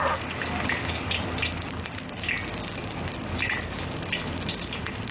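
Hairtail pieces shallow-frying in hot oil in an iron wok: a steady sizzle full of small pops and crackles. It is busier in the first half-second, as another piece goes into the oil.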